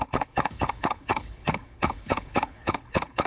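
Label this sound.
airsoft gun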